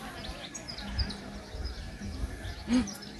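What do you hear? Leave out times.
Small birds chirping and twittering in woodland, with many short, high calls repeating throughout.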